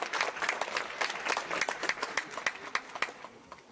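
Audience applause, many hands clapping, dying away about three seconds in.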